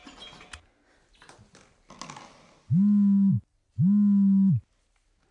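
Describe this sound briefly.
Smartphone on vibrate buzzing against a wooden floor.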